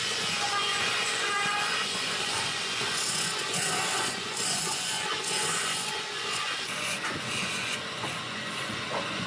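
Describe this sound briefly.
A wood lathe spinning a wooden blank while a turning tool scrapes and cuts it.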